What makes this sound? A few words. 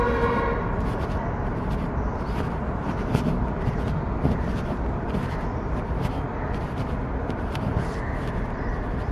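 horn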